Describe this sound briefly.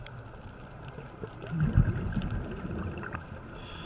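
Scuba diver breathing on a regulator underwater.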